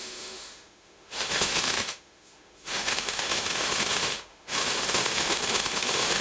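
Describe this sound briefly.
Lego Technic electric motors and gear train driving a tilting platform.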